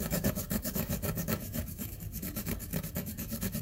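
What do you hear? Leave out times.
Marker tip rubbing back and forth across a textured fabric tote bag in rapid, scratchy colouring strokes.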